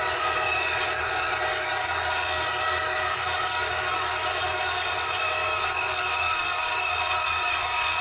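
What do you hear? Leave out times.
Ambient drone from an experimental cassette.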